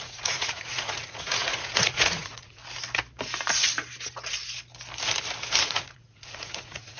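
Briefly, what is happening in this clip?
Paper scraps rustling and crinkling in irregular bursts as they are stuffed into a bag.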